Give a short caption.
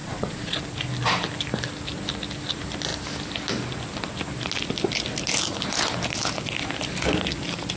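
A Chihuahua chewing a crunchy treat.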